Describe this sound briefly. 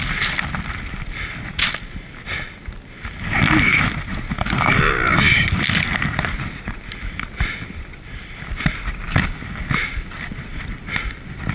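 Skis running through deep powder snow.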